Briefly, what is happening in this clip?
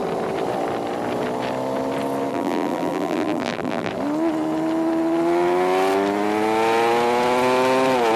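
Motorcycle engine heard from the rider's seat, its pitch climbing steadily under acceleration and dropping back several times as the bike changes gear or slows.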